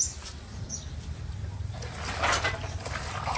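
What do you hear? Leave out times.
Water splashing and dripping, with small knocks of handling.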